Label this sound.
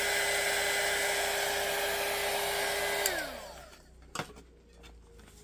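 heat gun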